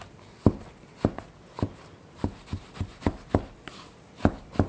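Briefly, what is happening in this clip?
Plastic dough scraper chopping cold butter cubes into flour in a glass bowl.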